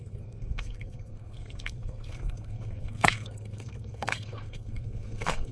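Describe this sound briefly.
Sea waves breaking close by: a steady low surf rumble with many sharp splashes and sloshes, swelling and easing in loudness.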